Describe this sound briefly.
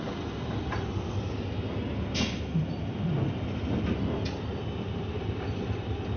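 Diesel locomotive and passenger coaches rolling slowly, heard from on board.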